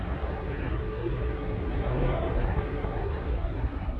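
Jet engine noise of an Airbus A380 airliner: a steady rumble that swells slightly about two seconds in, then eases off.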